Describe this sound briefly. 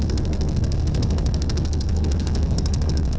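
Small fishing boat's engine running at a constant speed: a loud, steady low drone with a steady hiss above it.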